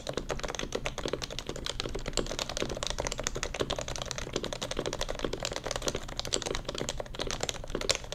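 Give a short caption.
Fast, continuous typing on the alpha keys of a Topre electro-capacitive keyboard: a Realforce 86U's PCB, stock steel plate and OEM variable-weight rubber domes with unlubed housings, built into a Sho SRX aluminum case with no foam. A dense, even stream of keystrokes.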